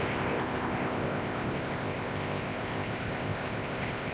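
Heavy downpour falling steadily on a tiled patio and on potted plant leaves: an even, unbroken hiss of rain.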